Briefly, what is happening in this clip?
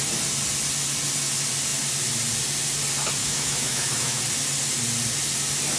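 Mori Seiki MT2000 multi-axis CNC lathe running with a chuck spinning.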